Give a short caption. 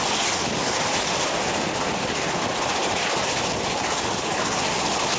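Steam-hauled passenger train running at full speed, heard from an open carriage window: a loud, steady rush of air and the rolling noise of the coaches' wheels on the rails.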